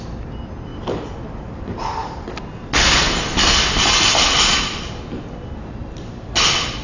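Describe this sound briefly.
Loaded barbell dropped onto a plywood lifting platform.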